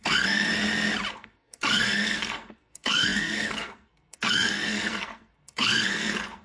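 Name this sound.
food processor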